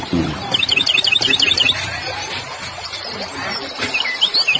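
Small birds chirping: a fast twittering run of high chirps about a second in, then scattered short rising chirps near the end.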